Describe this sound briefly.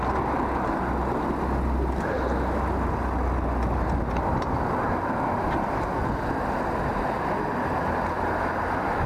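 Wind buffeting the microphone of a handlebar-mounted action camera on a moving bicycle: a loud, steady rushing noise with heavy low rumbles in gusts.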